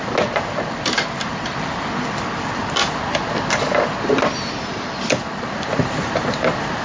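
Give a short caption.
Irregular clicks and knocks of hard plastic parts and a screwdriver being handled as the case of a 1979 Tomy Hit and Missile handheld game is closed up and its red knob fitted.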